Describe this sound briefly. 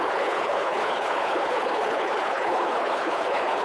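Steady rushing of running water from a stream, even and unbroken.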